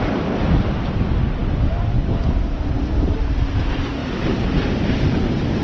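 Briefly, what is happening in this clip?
Ocean surf washing onto the beach, with steady wind noise on the microphone.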